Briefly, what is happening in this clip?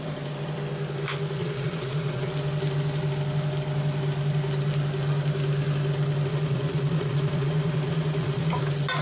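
Egg-stuffed parotta sizzling on a hot flat iron tawa, a steady frying sound over a low hum. A few sharp utensil clicks come at intervals.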